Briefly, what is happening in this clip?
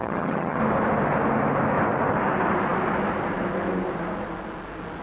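City street traffic.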